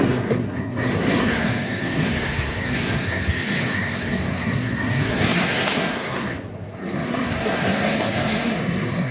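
Model train running on the layout's track: wheels rolling on the rails with the motor running. A high steady whine comes in about six and a half seconds in, after a brief dip in the sound.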